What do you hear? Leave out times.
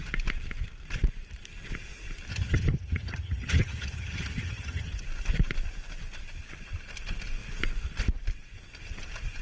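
Mountain bike descending a dirt forest trail at speed: tyres running over the ground with frequent sharp knocks and rattles of the bike over bumps, picked up by a handlebar-mounted GoPro.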